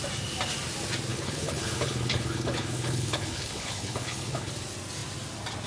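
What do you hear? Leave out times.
Noodles sizzling in a large steel wok while a metal spatula scrapes and clicks against the pan.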